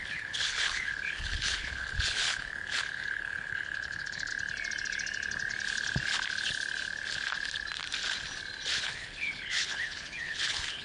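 Frogs calling from the water: a steady trilling chorus held at one high pitch, with footsteps and rustling through grass over it.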